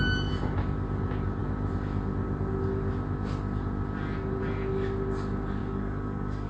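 Steady electrical hum inside a Class 323 electric multiple unit standing at a platform. A high steady tone stops abruptly under half a second in.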